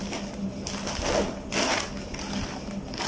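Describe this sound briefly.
Clear plastic packaging bag crinkling and rustling in irregular crackles as it is pulled open and a fabric bag is drawn out of it.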